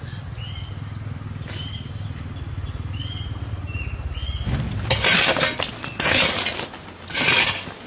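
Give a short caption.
A low steady hum with faint short chirps repeating.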